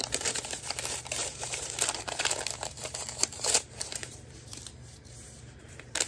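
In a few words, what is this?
paper bag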